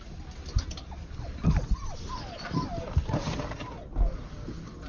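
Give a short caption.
Hands rummaging through T-shirts packed in a cardboard box: irregular rustling of cotton fabric and scraping of the cardboard, with a couple of dull knocks as the box is bumped.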